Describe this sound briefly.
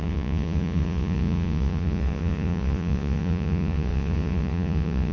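A steady low machine hum with several held tones, unchanging throughout.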